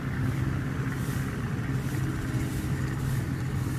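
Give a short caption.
An engine running steadily at an even speed: a low, unchanging drone.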